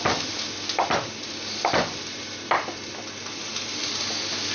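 Chef's knife cutting a block of feta into cubes, knocking sharply on an end-grain wooden cutting board about six times. Under it, the steady sizzle of courgette slices grilling in a frying pan.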